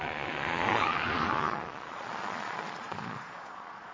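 A car passing at speed, its tyre and road noise swelling about a second in, then fading away.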